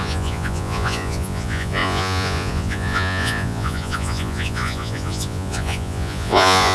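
Water dripping and splashing around a freshly caught common carp as it is unhooked and handled in shallow water, with scattered small drips and ticks and a louder splash about six seconds in.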